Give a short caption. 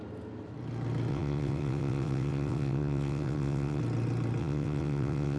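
Ferrari F40's twin-turbo V8 on a Tubi exhaust accelerating away.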